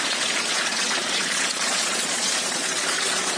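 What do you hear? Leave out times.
Corn-flour-coated prawns deep-frying in hot oil in a wok: a steady, dense crackling sizzle.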